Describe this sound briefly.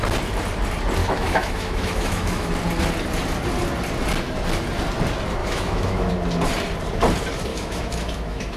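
Tram car in motion, heard from inside: a steady low rumble of wheels on rails.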